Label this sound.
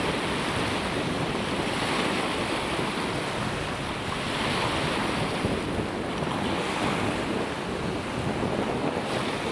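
sea waves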